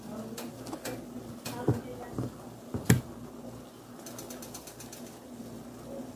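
Wooden spoon stirring and turning cooked jollof rice in a large frying pan: scattered light clicks and scrapes, with a few duller knocks about halfway through, over a steady low hum.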